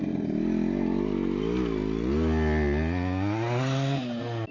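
A vehicle engine revving unevenly, its pitch rising and falling, then climbing steadily in the second half before cutting off suddenly near the end.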